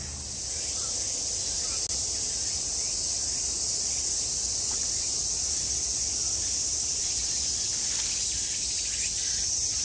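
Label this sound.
cicadas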